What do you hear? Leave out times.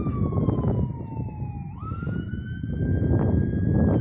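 Ambulance siren, first in a slow wail that falls and rises.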